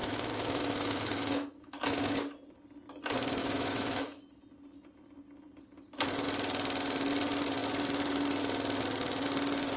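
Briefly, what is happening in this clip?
Industrial embroidery sewing machine running at a steady speed as fabric is hand-guided under the needle.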